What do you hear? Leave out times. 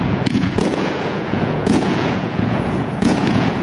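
Aerial fireworks bursting overhead in a professional display.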